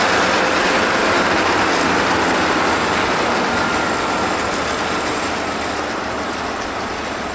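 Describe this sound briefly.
New Holland 8360 tractor's six-cylinder diesel running steadily while pulling a working Kuhn round baler, its pickup and rotor feeding in cut grass.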